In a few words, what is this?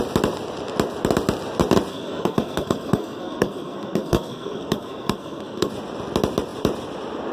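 fireworks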